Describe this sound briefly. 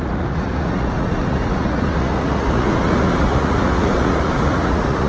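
Airflow rushing over the microphone of a camera carried on a model aircraft in flight: a steady rushing noise with no engine note, growing louder as the aircraft descends toward the treetops.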